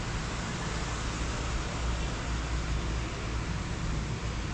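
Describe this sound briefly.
Steady road traffic noise of cars driving on a multi-lane city road, a continuous wash with a low rumble.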